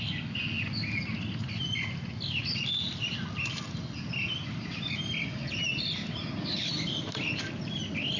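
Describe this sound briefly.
Many small birds chirping and calling all the while in the surrounding forest, with a few light clicks and taps now and then.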